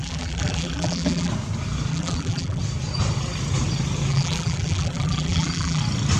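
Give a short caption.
Steady low motor hum, like an engine idling, with a few light clicks.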